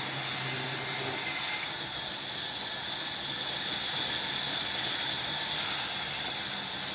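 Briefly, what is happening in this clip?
Sawmill band saw running steadily and cutting through mango wood as a plank is fed past the blade: a continuous machine noise with a strong high hiss.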